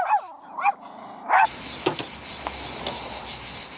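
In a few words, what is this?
kettle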